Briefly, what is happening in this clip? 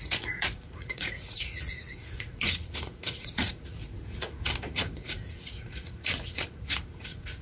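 Oracle cards being shuffled by hand: a quiet, irregular run of light card clicks and slaps.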